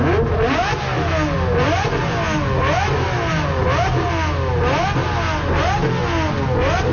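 A car engine revving again and again, its pitch climbing and falling about once a second over a steady low engine rumble.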